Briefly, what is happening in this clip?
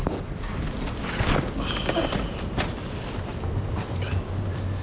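Handling noise from a fabric-upholstered couch section being carried, with the upholstery rubbing against the microphone, a steady low rumble and irregular knocks and bumps.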